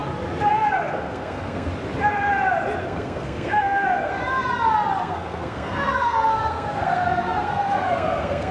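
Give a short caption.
People at the pool shouting encouragement to the swimmers.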